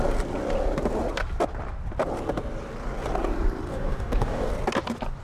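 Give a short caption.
Skateboard wheels rolling over the concrete of a skatepark bowl, with sharp clacks now and then as the board and trucks strike the surface.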